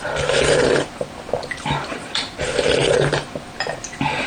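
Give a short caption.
A person eating close to the microphone.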